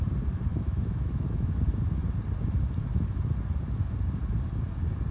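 Galaxy 12-inch table fan running steadily: a low rush of moving air with a fluttering rumble. The housing shakes from a blade the owner says is out of whack.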